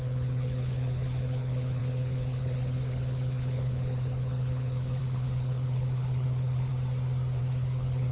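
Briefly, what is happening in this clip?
Tow boat's engine running steadily at wakeboard towing speed, a loud, unchanging drone with the rush of the wake beneath it.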